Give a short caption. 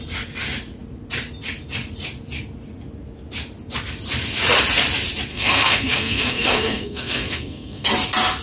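Thin plastic bag rustling and crinkling as watermelon slices are packed into it, with scattered light knocks of rind against a wooden board.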